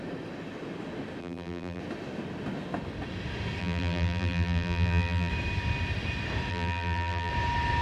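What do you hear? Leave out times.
Slow-moving BNSF freight train on a curve.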